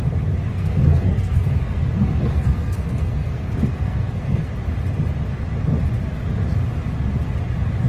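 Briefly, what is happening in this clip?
Interior running noise of a TEMU2000 Puyuma tilting electric multiple unit at speed, heard inside the carriage: a steady low rumble with a few sharp knocks from the wheels and track.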